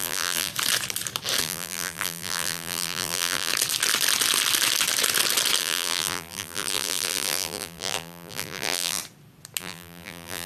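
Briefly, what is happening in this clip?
Foil Pokémon booster pack wrapper crinkling in the hands as it is worked open, in two long spells of rustling.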